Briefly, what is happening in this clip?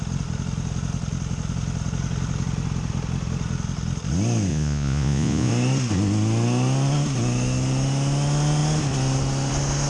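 Motorcycle engine heard from on the bike while riding.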